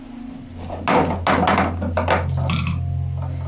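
A wicker basket of old, dried rock-hard lemons being picked up and handled: a few sharp knocks and rustles starting about half a second in, the first the loudest, over a low steady hum that begins at the same time.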